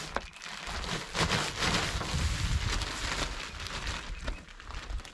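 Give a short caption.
Bagged topsoil pouring out of a torn plastic bag into a tractor's front-loader bucket, the soil hissing and rustling as it slides out and the plastic bag crinkling.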